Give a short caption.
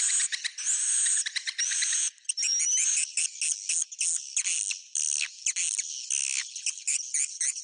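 Swiftlet roosting call ('suara inap'), the lure sound played in swiftlet houses to get swiftlets to settle and stay.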